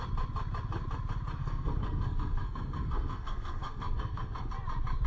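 Bajaj Dominar motorcycle's single-cylinder engine running at low revs with a steady, even pulse as the bike rolls slowly at walking pace.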